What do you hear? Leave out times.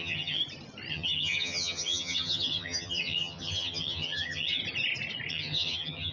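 Many songbirds singing together, a dense chorus of overlapping chirps, trills and short whistled phrases with no pause.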